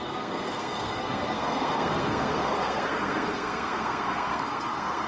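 HTM RandstadRail tram, an Alstom RegioCitadis, approaching along the track: wheels on rails and running noise swelling to their loudest about two to three seconds in, then easing.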